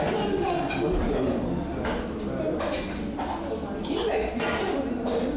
cologne, aachenerstrasse, cafe schmitz - sunday afternoon
cafe ambience sunday afternoon.
(quiche, red wine, espresso, cheesecake)
10 October 2010